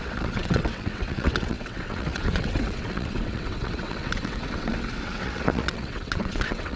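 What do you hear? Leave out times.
Santa Cruz Bronson mountain bike riding down a rough, rocky trail. Its frame, chain and tyres clatter with frequent knocks over a constant rush of wind and rolling noise.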